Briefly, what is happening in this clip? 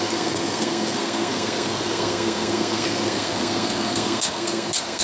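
Alma ClearLift laser firing on skin coated with carbon.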